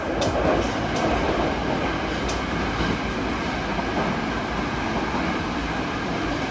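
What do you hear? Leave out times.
Running noise inside a Yokohama Municipal Subway 3000S train (Mitsubishi IGBT-VVVF drive) at speed: a steady rumble of wheels on rails.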